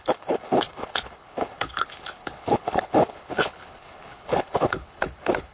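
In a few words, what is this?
batoning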